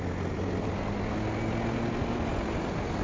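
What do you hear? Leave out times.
Scooter being ridden, its small engine running under a steady rush of wind and road noise.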